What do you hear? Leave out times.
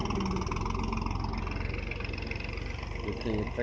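Outdoor ambience: a steady low rumble with faint voices in the background.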